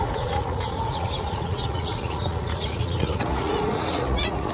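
Small cage birds chirping in an aviary: many short, high calls overlapping one another over a faint steady background.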